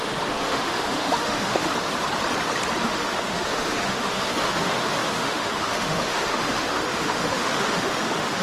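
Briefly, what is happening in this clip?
Fast glacial meltwater stream rushing over rocks and cobbles in a steady, even roar of water.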